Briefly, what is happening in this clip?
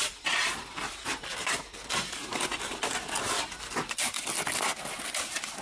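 Irregular rustling and crackling, with many scattered sharp clicks.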